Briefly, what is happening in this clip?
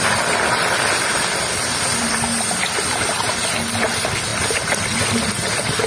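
Water gushing steadily from a plastic jug into an iron kadai, splashing into the water pooling in the pan.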